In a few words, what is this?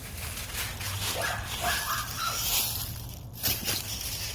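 puppy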